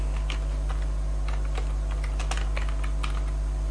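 Typing on a computer keyboard: a quick, irregular run of key clicks. A steady low electrical hum runs underneath.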